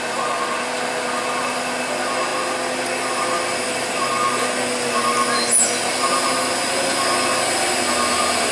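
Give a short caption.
Heavy diesel truck engines labouring up a steep hairpin climb.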